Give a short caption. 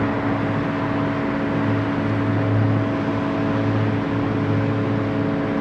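Heavy diesel engines running steadily: a Caterpillar 324D tracked excavator at work with tipper trucks idling beside it. It is a constant hum with a low drone that swells and dips slightly.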